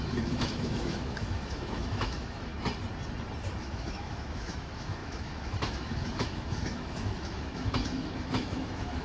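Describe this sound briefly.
Indian Railways passenger coaches, a mix of older ICF and newer LHB stock, rolling past close by on a departing express.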